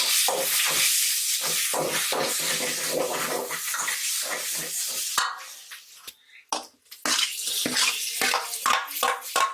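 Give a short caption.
A tomato-and-onion curry base frying in oil in a pot with a steady sizzle.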